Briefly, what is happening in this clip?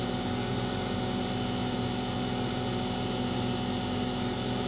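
Diesel engine of a Sany STC800 truck crane running at a steady speed while the crane hoists a load, heard from inside the operator's cab.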